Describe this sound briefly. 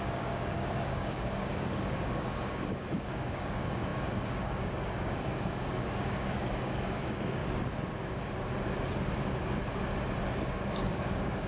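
Large container ship passing close, its engines and machinery giving a steady low drone.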